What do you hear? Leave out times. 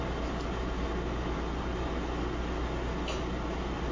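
Steady low room hum and hiss, with a few faint ticks from handling the tools.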